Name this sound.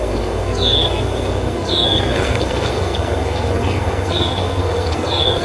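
bird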